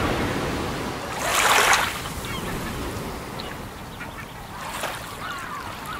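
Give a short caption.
A flock of waterbirds calling continuously in short honking notes, with the wash of waves swelling and breaking a few times.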